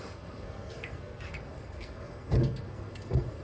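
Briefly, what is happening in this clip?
Battered chicken deep-frying in a large wok of oil, with scattered crackles over a steady low kitchen roar.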